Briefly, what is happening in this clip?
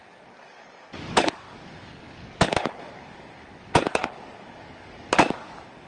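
Phantom Fireworks Emerald City 200-gram, 16-shot repeater cake firing.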